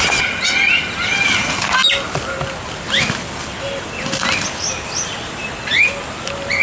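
Small wild birds chirping: many short rising whistles and chirps, with a short low note repeating about once a second and a few sharp clicks.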